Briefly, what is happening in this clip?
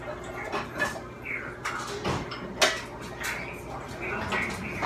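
Kitchen handling sounds: bowls and utensils clinking and clattering on a counter, with cupboard doors knocking, as scattered sharp clacks throughout. A steady low hum runs underneath.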